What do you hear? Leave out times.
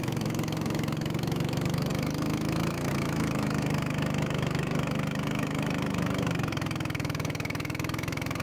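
A small open boat's engine running steadily under way: a constant low drone whose pitch wavers slightly.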